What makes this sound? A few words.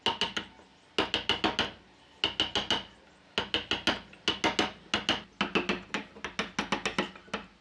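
mallet and chisel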